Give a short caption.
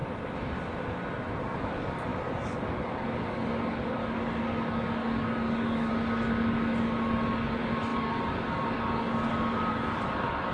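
Airbus A321neo twin turbofan engines at taxi power: a steady jet whine and rush, growing louder as the airliner turns and heads toward the listener.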